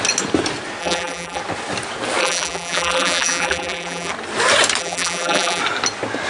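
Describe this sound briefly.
Caver's rope-climbing gear at work: irregular scraping and rustling of rope, harness and suit, with metal clicks from the handle ascender moving on the rope.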